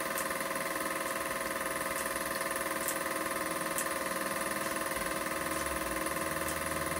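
Super 8 film projector running: a steady whir with several held tones and faint ticks about once a second.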